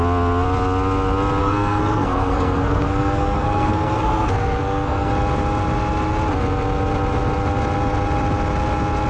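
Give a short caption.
Yamaha R1 inline-four sportbike engine at high revs, heard onboard. Its pitch climbs through each gear and drops sharply at each shift, several times, over a steady rush of wind.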